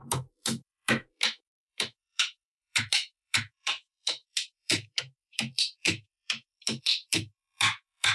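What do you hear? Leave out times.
Magnetic balls clicking and snapping together as panels and strips of them are set in place, a run of sharp separate clicks with two short pauses.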